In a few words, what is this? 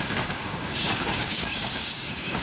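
freight train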